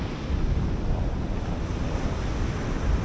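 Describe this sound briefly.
Sea surf breaking and washing up a sandy beach.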